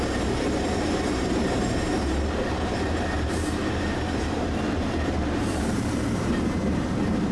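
Tosaden streetcar running on its rails, heard from inside the car: a steady low rumble of wheels and running gear.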